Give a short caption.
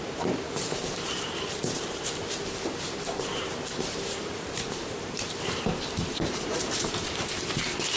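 Hands in plastic gloves shaping soft raisin dough into balls on a floured wooden board: the gloves crinkle and rustle against the dough, with scattered soft taps as pieces are pressed and set down.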